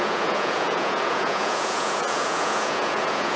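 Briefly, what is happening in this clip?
Steady, loud rushing noise of New York City Subway trains in an underground station.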